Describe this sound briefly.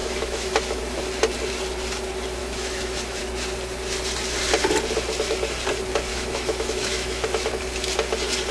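Paper tissue rustling and rubbing as the metal post and gear of a record changer mechanism are wiped clean, with small scattered clicks and taps of the metal parts over a steady hum.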